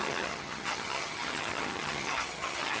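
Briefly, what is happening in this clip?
Diesel railcar running along the line, heard from inside the carriage through open windows.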